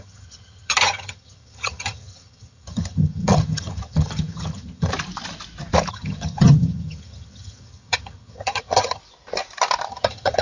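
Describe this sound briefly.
Water poured in short spells from a plastic jerry can, splashing over dishes being rinsed, with light knocks of the dishes against each other and a few low dull bumps.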